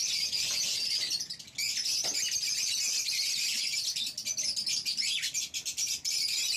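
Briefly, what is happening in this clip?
A flock of lovebirds in an aviary chattering and chirping without a break, a dense high twittering.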